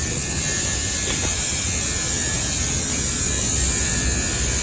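A small electric motor buzzing steadily over a constant hiss, with no change in level.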